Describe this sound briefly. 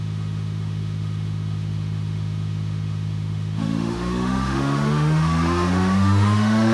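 Yamaha MT-09's three-cylinder engine through a Delkevic DL10 carbon-fibre silencer and de-cat full exhaust, run up on a dyno.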